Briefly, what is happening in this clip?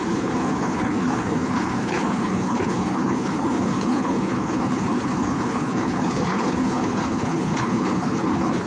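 JCB backhoe loader's diesel engine running steadily under digging work, with a few sharp knocks.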